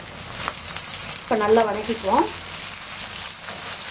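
Shallots and curry leaves frying in hot oil in an aluminium kadai, a steady sizzle, stirred with a spoon near the end.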